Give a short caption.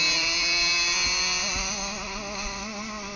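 KTM 50 SX minibike's 49cc two-stroke single engine revving with a fast, even buzz at the starting gate.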